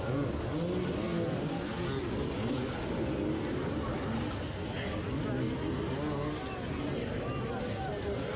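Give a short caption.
Two-stroke enduro motorcycle engine heard close up, revving up and down without pause as the bike is ridden hard over rocks.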